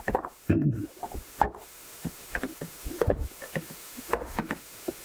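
Irregular knocks, taps and rubbing of a plastic collapsible foot spa tub as it is tilted and handled and its power cord is unwound.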